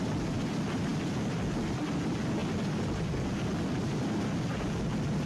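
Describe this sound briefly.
Heavy rain mixed with hail pouring down, with strong wind buffeting the microphone: a loud, steady rushing noise.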